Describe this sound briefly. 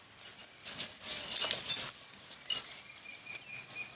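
Metal tethering chains rattling and clinking in short, irregular bursts as a water buffalo is chained to a wooden stake.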